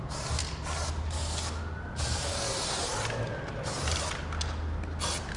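Aerosol spray-paint can hissing in a string of short bursts and a few longer sprays, over a steady low rumble.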